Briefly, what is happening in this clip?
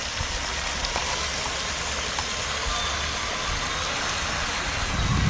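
Water churned and splashed by an electric 4WD RC monster truck's spinning tires as it paddles across a lake towing a raft: a steady splashing hiss with a faint thin whine.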